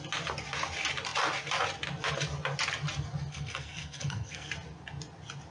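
Heavy paper being positioned and scored on a plastic scoring board: faint, irregular light clicks and taps with a few short scrapes.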